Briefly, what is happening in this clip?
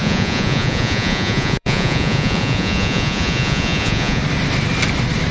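Steady rushing of swollen, fast-flowing floodwater in an urban drainage stream, a continuous low-heavy noise with no let-up.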